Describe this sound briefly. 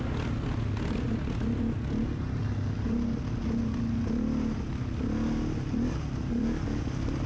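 ATV engine running under way, its pitch rising and falling again and again as the throttle is opened and eased off.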